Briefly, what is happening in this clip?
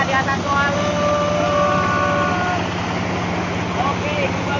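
River rapids rushing, a steady loud noise.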